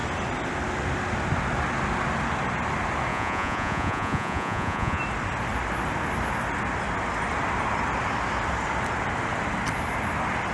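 Steady road traffic noise from a queue of slow-moving cars, vans and trucks, a hum of engines and tyres with no single vehicle standing out.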